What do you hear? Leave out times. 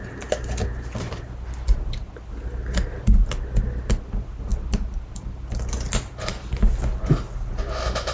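Light desk-top crafting handling noises: scattered small clicks and taps of tools and paper on a cutting mat while foam adhesive dimensionals are readied.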